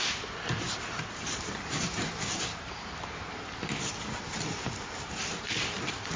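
Paintbrush spreading thick, talc-thickened fibreglass resin over a plywood board: irregular swishing and dabbing strokes, with the brush now and then dipped into the tub of resin.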